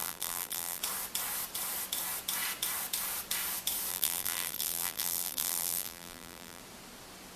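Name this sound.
airbrush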